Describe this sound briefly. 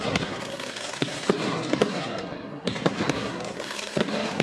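Aerial fireworks display: shells bursting in an irregular series of sharp bangs, about a dozen, over a dense crackling hiss from the falling stars.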